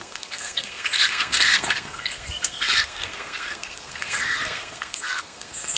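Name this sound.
birds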